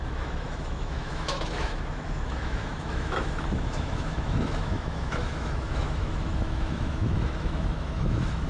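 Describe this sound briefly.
Semi truck's diesel engine idling steadily, with wind on the microphone and scattered light taps and clicks.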